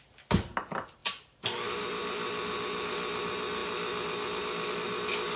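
A loud knock and a few clicks as the KitchenAid stand mixer's tilt head is lowered and set, then about one and a half seconds in its motor starts and runs at a steady hum, mixing flour into the biscotti dough.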